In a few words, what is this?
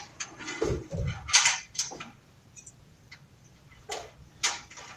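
tool handling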